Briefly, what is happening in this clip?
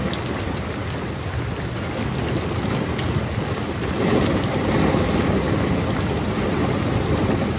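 Steady heavy rain falling, a dense even patter that swells a little louder a few times.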